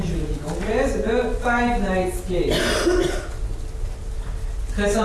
Centre, Ottignies-Louvain-la-Neuve, Belgique - A course of antic history
A course of antic history, in the Agora auditoire.